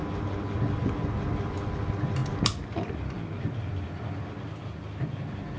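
Niga FC05-50 18-inch mini ceiling fan running, a steady motor hum over a low rumble, with one sharp click a little under halfway through.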